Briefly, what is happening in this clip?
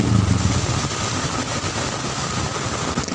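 Heavy rain pouring down on a street as steady noise, with traffic engines passing on the wet road.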